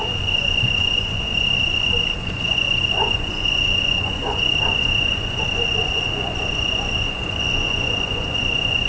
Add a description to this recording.
Paisagem sonora noturna na Barragem do Crrapatelo. Portugal Mapa Sonoro do Rio Douro. Night Soundscape at Carrapatelo. Portugal. Mapa Sonoro do rio Douro.